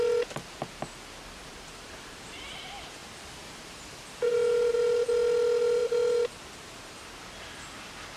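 Telephone ringback tone over a mobile phone's speaker: a steady ring lasting about two seconds, repeated once about four seconds later, the call ringing unanswered. A few light clicks come just after the first ring.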